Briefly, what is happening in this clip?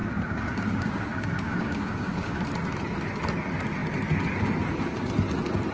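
HO scale model freight train running along the track behind a diesel locomotive: a steady running hum with faint scattered clicks of the wheels over the rails and turnouts.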